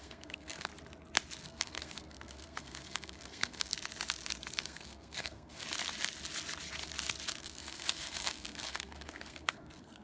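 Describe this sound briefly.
Plastic bubble mailer being handled and torn open, its plastic crinkling and crackling with many small clicks.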